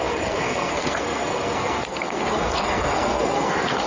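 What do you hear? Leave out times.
Fast-flowing river water rushing steadily.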